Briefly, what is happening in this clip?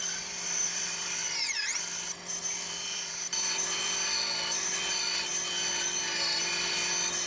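Benchtop bandsaw running with a steady motor hum as it cuts a curve through a pallet board.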